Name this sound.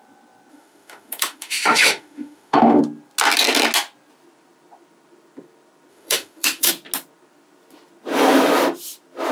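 magnetic balls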